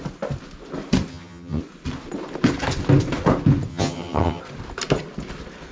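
Footsteps over a floor strewn with broken ceiling tiles and debris: irregular knocks and scrapes underfoot, coming thickest and loudest in the middle.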